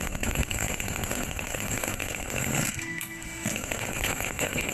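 Small two-stroke brush cutter engine idling with a rapid, even beat. It drops out for under a second about two and a half seconds in, leaving a faint steady hum, then the beat resumes.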